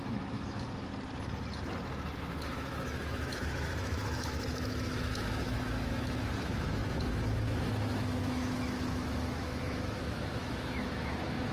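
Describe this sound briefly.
Road traffic on a street: a steady engine hum.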